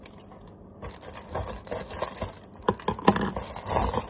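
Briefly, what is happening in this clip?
Plastic padded mailer being torn open along its perforated strip.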